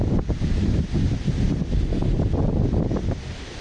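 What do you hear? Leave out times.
Strong gusty wind buffeting the microphone in a monsoon storm.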